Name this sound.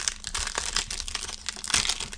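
card pack wrapper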